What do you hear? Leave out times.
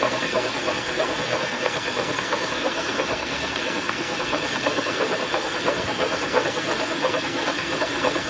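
Cordless drill running slowly in reverse, its hole saw grinding steadily into a carpeted door panel and its foam backing. Drilling backwards lets the teeth rub through the carpet instead of catching and tearing it.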